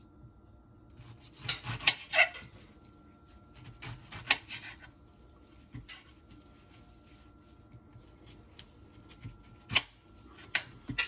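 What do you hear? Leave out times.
Kitchen knife sawing through a pineapple's tough rind and flesh on a cutting board, in irregular bouts of rasping cuts with sharp knocks as the blade meets the board.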